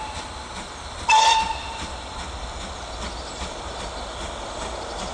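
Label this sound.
steam locomotive whistle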